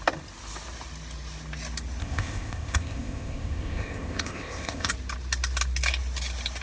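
Scattered short crinkles and clicks of eating and handling sandwich wrappers, busiest from about four and a half seconds in. Under them is a steady low rumble inside the car.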